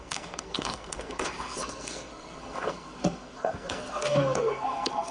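Trading cards being handled and flipped through, with scattered light clicks and taps of card stock.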